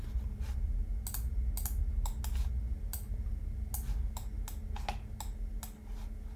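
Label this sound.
computer keyboard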